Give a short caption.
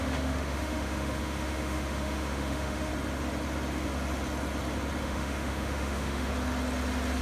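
Diesel engine of a Caterpillar crawler excavator running steadily while it digs and loads soil into a dump truck, its note swelling and easing now and then as it works.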